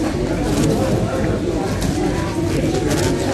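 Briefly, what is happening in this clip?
A 7x7 speed cube being turned quickly by hand, its plastic layers clicking and clattering in quick runs, over a steady background murmur of indistinct voices.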